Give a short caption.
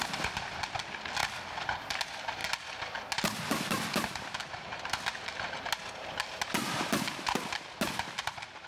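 Fireworks display.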